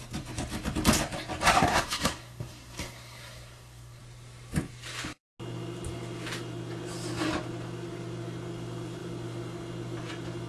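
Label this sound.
water tap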